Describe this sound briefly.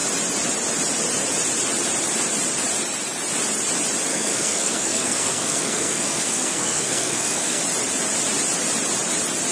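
Weaving looms running: a loud, steady mill din with a high hiss on top, without let-up.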